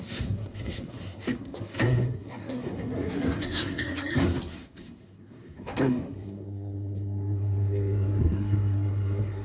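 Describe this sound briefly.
Clanks and rattles of a lift's collapsible metal grille gate being handled and slid shut.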